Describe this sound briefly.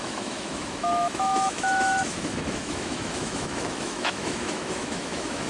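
Empty railroad tank cars of an oil train rolling steadily past on the rails.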